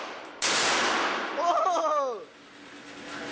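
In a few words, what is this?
gunshot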